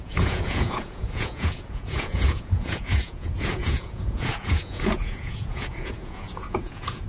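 Small Allen key turning a hex screw out of a car's plastic centre armrest: faint, irregular clicks and scraping of metal on metal and plastic as the key is repositioned and turned.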